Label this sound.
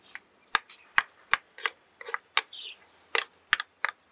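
cooking pot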